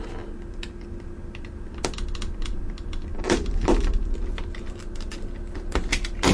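Small clicks and scrapes of a utility knife cutting into a foam dart's head, with a few sharper clicks, the loudest near the end.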